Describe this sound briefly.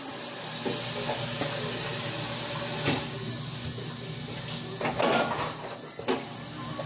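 Tire changer's bead breaker working a tire's bead off the rim.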